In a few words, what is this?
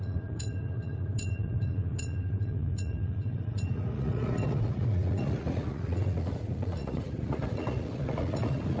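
freight train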